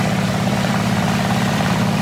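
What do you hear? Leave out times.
M4 Sherman tank driving past on its tracks.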